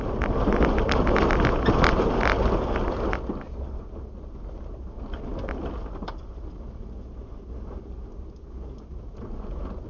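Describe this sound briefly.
A Jeep Wrangler driving over an icy, puddled dirt trail, heard from inside the cabin. A steady low rumble runs throughout. Three spells of louder crunching and splashing come from the tyres breaking through ice and water.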